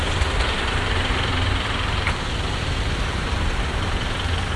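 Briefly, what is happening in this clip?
Road traffic driving past on a main road.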